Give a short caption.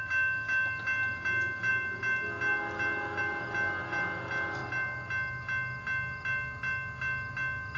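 Horn of an approaching CP Rail ES44AC freight locomotive sounding for a grade crossing.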